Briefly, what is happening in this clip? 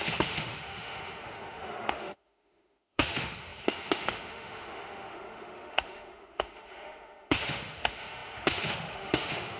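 Aerial firework shells bursting overhead: about ten sharp bangs, with a constant rumble of further bursts and echoes between them.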